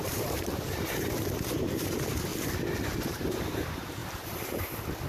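Wind buffeting the phone's microphone: an uneven low rumble that gusts up about a second in and eases off in the second half.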